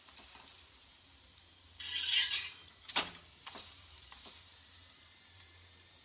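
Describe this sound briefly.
Oiled stuffed cauliflower paratha sizzling on a hot iron tawa. A steel spatula scrapes and presses it against the pan now and then as it is roasted on both sides.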